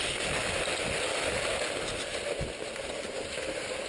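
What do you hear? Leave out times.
Cross-country skis sliding over packed, groomed snow with a steady hiss, while the poles plant in the snow and wind buffets the microphone in irregular low rumbles.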